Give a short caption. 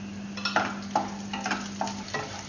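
Wooden spatula stirring dried red chillies and shallots in hot oil in a metal kadai.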